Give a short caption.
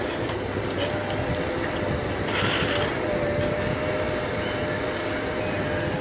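Tracked forestry harvester at work: its engine and hydraulics run steadily under a high whine while the harvester head feeds and delimbs a stem and cross-cuts it into logs.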